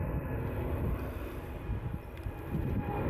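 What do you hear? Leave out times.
Rolls-Royce Trent 7000 turbofans of an Airbus A330-900neo at climb power just after takeoff: a steady, heavy jet rumble with faint steady tones above it.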